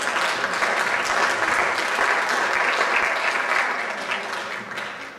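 Congregation applauding, the clapping dying away over the last second or so.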